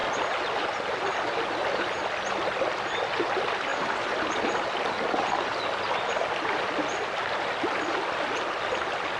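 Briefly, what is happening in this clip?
Small stream running over stones and gravel, a steady rush of water.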